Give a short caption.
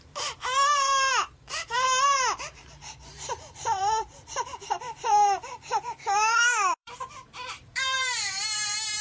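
Newborn baby crying.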